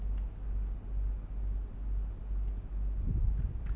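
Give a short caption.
Computer mouse and keyboard clicks: a few single clicks.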